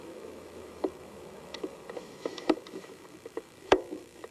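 Irregular light clicks and taps, about a dozen scattered unevenly over a few seconds, the sharpest about three and a half seconds in and again near the end, over a faint room background.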